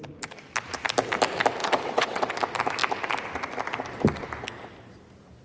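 Applause from a seated parliamentary assembly, many separate hand claps rather than a solid roar, dying away about five seconds in.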